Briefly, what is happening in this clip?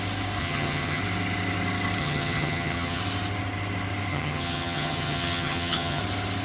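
Wood lathe running with a bowl spinning on it, its motor humming with a steady whine, while wax and a cloth are pressed against the turning wood with a rubbing hiss.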